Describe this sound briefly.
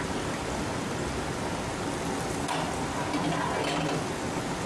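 Steady hiss of an aquarium air-stone bubble curtain running, with a few sharp clicks and knocks over it.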